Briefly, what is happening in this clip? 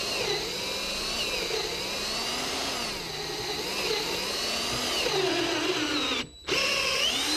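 DeWalt DCD771 cordless drill running under load as it bores a hole through a copper pipe jig held in a vise.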